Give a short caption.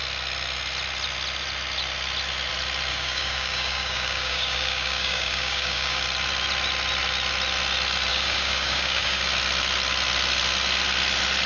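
Fiat 640 tractor's four-cylinder diesel engine running steadily under load as it pulls a cultivator through the soil.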